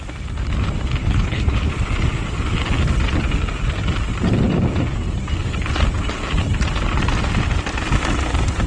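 Mountain bike ridden fast downhill: wind buffeting the microphone and tyre rumble on the dirt, with scattered knocks and rattles from the bike over bumps.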